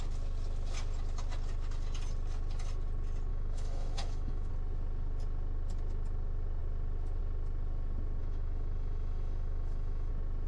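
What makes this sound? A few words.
key cutting machine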